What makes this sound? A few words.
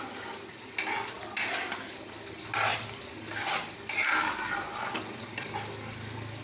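spatula and pan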